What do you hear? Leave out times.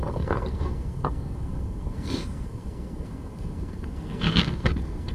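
Steady wind rumble on the microphone, with knocks, scrapes and clicks of plastic fishing tackle handled on a wooden table.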